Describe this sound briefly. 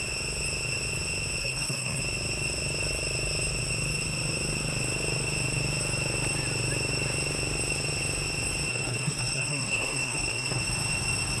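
Steady, unbroken high-pitched whine of insects in the forest, holding one pitch with fainter overtones above it, over a constant low rumble.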